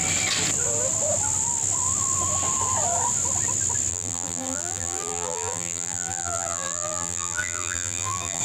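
Domestic hens clucking softly, a run of short, wavering calls, over a steady high-pitched drone.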